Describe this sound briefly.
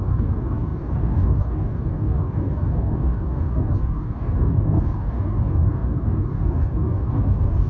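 Steady road noise of a car driving at speed, heard inside the cabin: a low rumble of tyres, engine and wind.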